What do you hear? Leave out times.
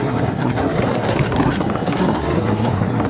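Steady wind rush on the microphone of a moving motorcycle, with the bike's running and road noise underneath.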